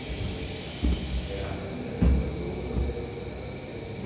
Brewery Moucha, sounds of brewing craft beer, Údolní, Praha-Praha, Czechia - Adding precisely 2 minutes of hot water
On my visit to the Moucha Brewery I was very kindly given a small tour by Jan the head brewer there. Brewing was his life. He was previously employed by the old brewery when the full scale industry operated in Braník years ago. Today’s craft brewery is smaller in scale and a relatively quiet process. He allowed me to record a couple of the events which made sound. This one is adding hot water to the vats where the grain is fermenting. It must last for precisely two minutes.
Praha, Česko, 7 April 2022